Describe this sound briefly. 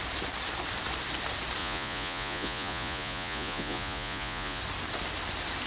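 Steady rain falling and pattering on a hard surface: an even hiss. Now and then a single louder drop lands close by, about half a dozen times.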